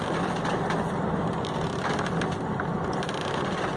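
Steady noise of a fishing boat at sea, with many small clicks and knocks of wood and gear running through it.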